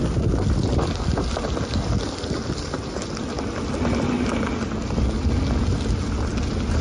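Wind buffeting the microphone: a low, gusting rumble with scattered knocks and bumps.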